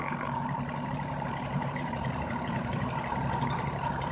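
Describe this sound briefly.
Single-engine light airplane's piston engine and propeller running while taxiing, with wind buffeting the wing-mounted microphone.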